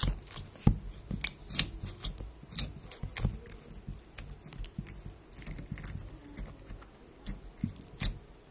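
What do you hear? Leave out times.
Glitter slime being squished and poked in a clear plastic tub, giving irregular sharp clicks and pops.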